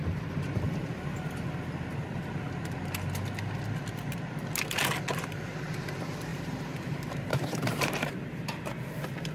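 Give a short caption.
Groceries being loaded from a wire shopping cart onto a car seat: scattered knocks and rattles as packages are lifted out and set down, over a steady outdoor background hum.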